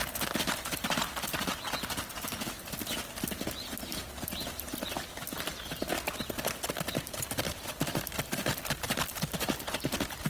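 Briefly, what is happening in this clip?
Hoofbeats of a ridden Icelandic horse on a sand arena, a continuous run of quick strikes as it moves around the track.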